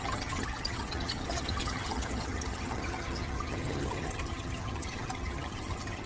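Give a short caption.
Aquarium top filter returning water, streams falling from the filter tray and splashing steadily into the tank.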